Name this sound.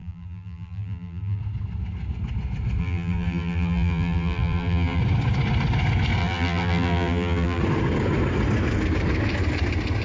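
diesel locomotive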